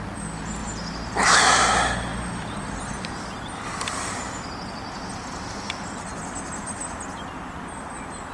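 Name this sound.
outdoor ambience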